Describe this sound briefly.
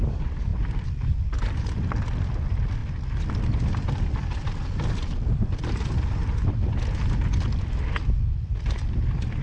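Wind buffeting the camera's microphone with a heavy rumble, over the crunch of Evil Wreckoning mountain bike tyres on a loose rocky trail and frequent rattles and clatters of stones and the bike at speed.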